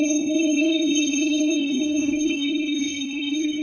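A crystal singing bowl rings with a steady low hum. From just after the start, a cluster of high chimes tinkles over it in many quick, overlapping strikes.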